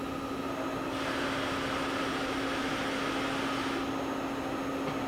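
Kitamura Mycenter 4 CNC vertical machining center running with a steady hum, while one of its axes traverses: a hiss of servo drive and ballscrew motion comes in about a second in and stops about three seconds later. The axis movement is quiet.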